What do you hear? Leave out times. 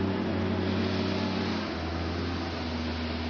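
Old Jeep's engine running steadily at low revs, with small changes in pitch, as the Jeep is hauled slowly up a muddy slope on a tow line.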